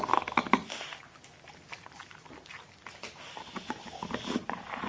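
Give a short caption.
Siberian husky gnawing a hard antler chew.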